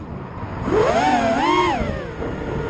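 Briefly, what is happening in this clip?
Loki Storm racing quadcopter's motors and propellers whining in flight, the pitch sweeping up and down in a series of swoops as the throttle is worked, heard from on board the drone.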